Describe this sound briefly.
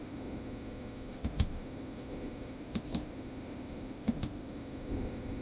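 Computer mouse buttons clicking.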